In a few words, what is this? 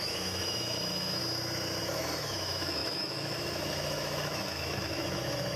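drill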